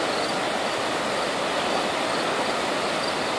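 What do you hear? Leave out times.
Steady rush of a wide, shallow river flowing over gravel.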